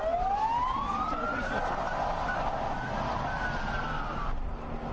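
Emergency vehicle siren wailing: its pitch rises over the first two seconds, holds high, then breaks off sharply about four and a half seconds in.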